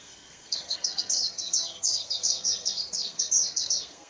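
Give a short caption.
Calls of several different bird species in quick succession, each recording cut off abruptly. It starts with a spotted dove's repeated low coos, runs through various chirps, whistles and trills, and ends with a barn swallow's busy twittering.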